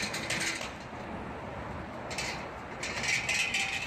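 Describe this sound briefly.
City street traffic under a steel elevated bridge deck.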